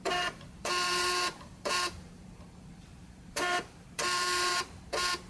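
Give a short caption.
Jingchen compact thermal label printer printing two labels one after the other.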